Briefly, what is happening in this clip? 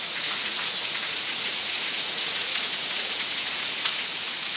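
Steady heavy rain from a tropical storm pouring onto the street and rooftops: a dense even hiss with scattered ticks of individual drops.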